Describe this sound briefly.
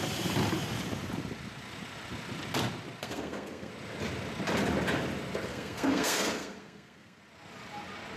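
Dennis refuse lorry's engine running with a steady hum, broken by knocks and clattering bangs from its rear bin-loading gear.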